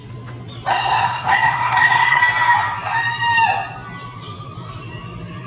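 A rooster crowing once: a single loud call of about three seconds, starting about half a second in.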